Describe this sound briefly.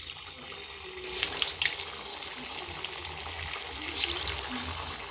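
Semolina kakara pitha balls deep-frying in hot oil in a kadai.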